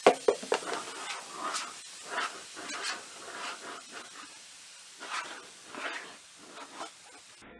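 Compressed air from a compressor's hose blow gun hissing in repeated short blasts, stopping abruptly about seven seconds in. Near the start, a dog makes excited pitched noises as it snaps at the air.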